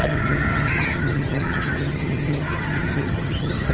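Short bird calls a second or so apart over steady low background noise, with a single sharp knock near the end.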